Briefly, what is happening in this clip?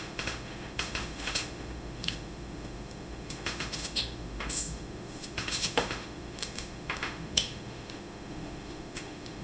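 Eating snow crab legs.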